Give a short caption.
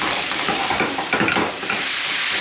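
Scallops sizzling in sauce in a hot frying pan, a steady hiss.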